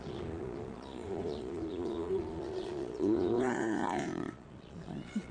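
Lions calling: a long, wavering, whine-like call, then a louder, noisier call about three seconds in, followed by a few short low grunts.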